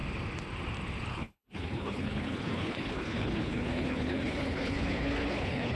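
Steady traffic noise from a road, with a faint low drone rising slightly in pitch through the second half. The sound drops out completely for a moment about a second in.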